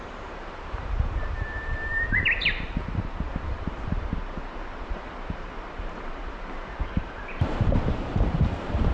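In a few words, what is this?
bird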